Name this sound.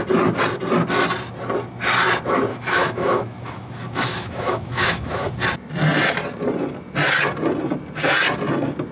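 hand scraper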